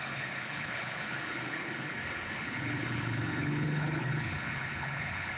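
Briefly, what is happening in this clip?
Wood lathe spinning a chair-leg blank while a hand-held chisel cuts into it: a steady lathe hum, broken by scraping hiss each time the tool bites.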